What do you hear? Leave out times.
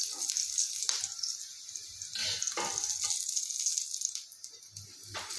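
Palak paratha sizzling as it fries in a hot pan, with a metal spoon scraping and several sharp metal clinks against the pan.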